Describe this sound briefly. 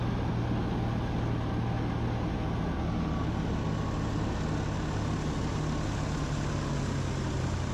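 Turbocharged diesel engine of a New Holland 3630 tractor running steadily at a constant speed, a loud, even drone with a strong low hum.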